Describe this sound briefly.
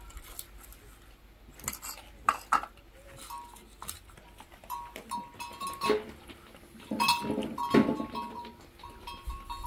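Small livestock bleating in short, repeated calls, with a few sharp knocks and clinks mixed in.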